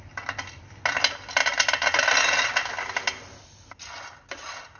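Black chickpeas rattling and scraping in a non-stick frying pan as they are stirred with a wooden spatula. It is loudest and busiest between about one and three seconds in, then quieter.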